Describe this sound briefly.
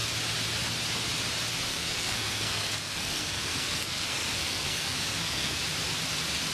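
Steady, even hiss with a low hum underneath, unchanging throughout; no distinct handling knocks stand out.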